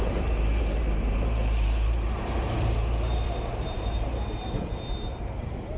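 Hong Kong double-decker tram running along its tracks, a steady low rumble of motors and wheels on the rails. A little past the middle comes a row of four short, evenly spaced high beeps.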